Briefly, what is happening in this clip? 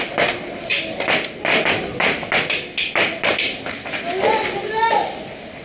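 Airsoft rifles firing in an exchange at close range.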